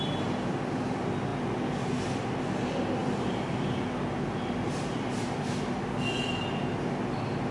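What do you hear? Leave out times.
Steady loud mechanical rumble with a low hum.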